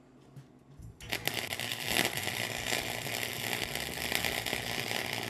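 Wire-feed welder arc on steel: a steady, dense crackle that starts a little over half a second in, runs for about four and a half seconds and cuts off sharply near the end.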